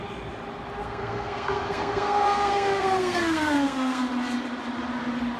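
An IndyCar's 2.2-litre twin-turbo V6 at speed on a qualifying run, passing by. Its high, steady engine note drops in pitch as the car goes past about two and a half seconds in, then holds lower as it pulls away.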